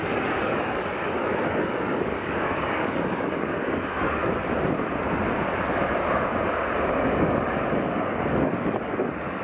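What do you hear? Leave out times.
Airbus A330-243's two Rolls-Royce Trent 700 turbofan engines at takeoff thrust during the takeoff roll: a loud, steady jet rush that holds its level throughout.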